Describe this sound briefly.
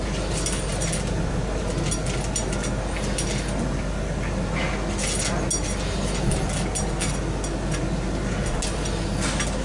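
Cat eating dry kibble from a stainless-steel bowl: irregular crunching and clicking as it chews, in scattered clusters.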